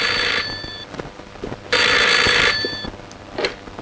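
Desk telephone ringing: a ring that stops about half a second in, then one more ring of under a second about two seconds in.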